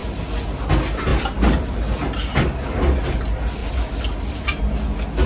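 Scattered light knocks and clicks of cutlery against a plate, a few in the first half and more spaced out later, over a low steady room hum.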